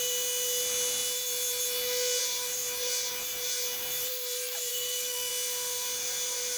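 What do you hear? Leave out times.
Flex XC3401 VRG gear-driven orbital polisher running steadily on a plexiglass window with a steady whine, polishing out holograms with a fine polish.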